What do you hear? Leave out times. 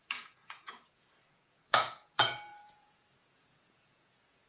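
Eggshells clicking and scraping as eggs are cracked and separated by hand over a ceramic bowl.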